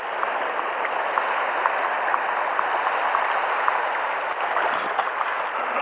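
Sea water washing and lapping against shore rocks: a steady wash of noise with small splashy ticks scattered through it.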